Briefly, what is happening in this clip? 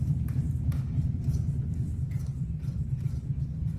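Wire whisk stirring buttermilk crumpet batter in a metal mixing bowl, its wires clicking and scraping against the bowl in quick, irregular strokes, over a steady low hum.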